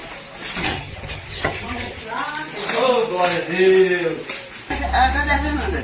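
Several people talking casually at a distance, with one voice calling a woman's name, Fernanda, near the end. A low steady hum comes in about five seconds in.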